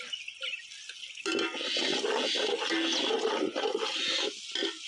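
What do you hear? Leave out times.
A steel ladle stirring fried onions and spices in ghee inside an aluminium pot, with frying sounds.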